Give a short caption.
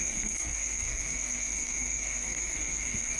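Steady high insect trill in the background.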